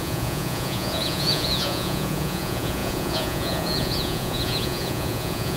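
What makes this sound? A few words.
bird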